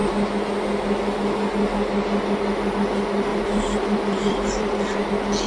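A small electric motor of nail-care equipment hums steadily at one pitch with a faint regular pulse. A few light, high scratches come about three and a half to five and a half seconds in, as the e-file bit starts working the acrylic corkscrew nail.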